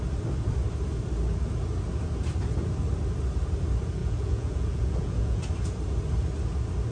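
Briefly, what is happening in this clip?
Steady low rumble of the Saphir Odoriko E261-series electric express train running, heard from inside the passenger cabin, with a few light clicks.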